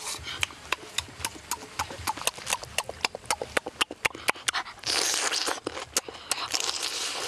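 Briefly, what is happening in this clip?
Close-up eating noises: rapid wet lip-smacking and chewing clicks with a few hissing sucks and slurps as cooked shellfish and chili sauce are eaten.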